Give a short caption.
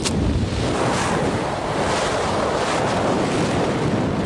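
Wind rushing over the microphone during parachute canopy flight.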